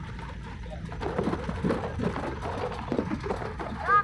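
Steady low rumble of a moving vehicle heard from inside it. From about a second in, a run of short, low-pitched sounds rises over the rumble.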